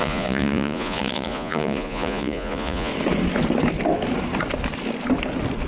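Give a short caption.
Trek Remedy full-suspension mountain bike ridden over rough dirt trail, its frame and drivetrain giving irregular knocks and rattles as the tyres hit roots and rocks.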